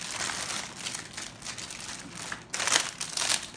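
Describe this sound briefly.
Clear plastic bags full of Lego pieces being picked up, shuffled and set down: continuous crinkling of the bags, with many small clicks and taps from the pieces and the bags.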